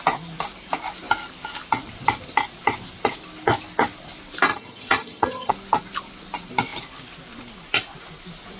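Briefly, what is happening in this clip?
A metal spoon clinking and scraping against a stainless steel bowl as rice is mixed with jjajang sauce. A few scattered clicks come first.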